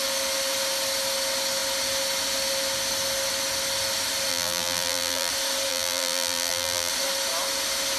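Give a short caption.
PondXpert Cleanopond pond vacuum's motor starting up with a quick rising whine that settles into a steady high hum, running without a break as it sucks pond water and debris through its hose.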